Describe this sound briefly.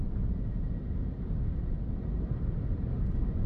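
Ford Fiesta 1.0 EcoBoost driving at high speed, heard from inside the cabin: a steady, even rumble of road and wind noise with no distinct engine note or knocks.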